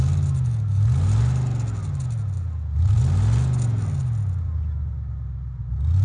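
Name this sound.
truck engine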